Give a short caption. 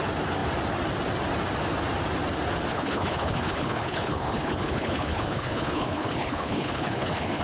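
Heavy rain pouring down, a loud, steady hiss.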